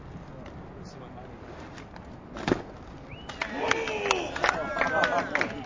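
BMX bike tyres rolling on concrete, then one sharp impact of the bike hitting the ground a little under three seconds in. Onlookers then shout and whoop, with scattered sharp clicks.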